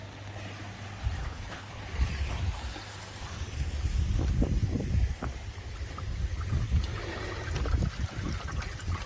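Water trickling as a Nexus 200 koi pond filter drains through its opened waste valve, over a steady low hum, with irregular low thumps from about a second in.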